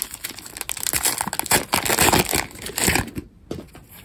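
Plastic wrapper of a Match Attax trading-card packet being torn and crumpled by hand, loudest about halfway through. It dies away near the end to a few light clicks of the cards.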